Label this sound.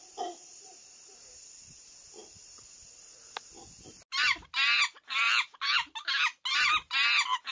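chicken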